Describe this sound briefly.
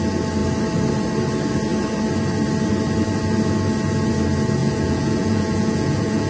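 Atlas Copco GA18 VSD FF oil-injected rotary screw air compressor running.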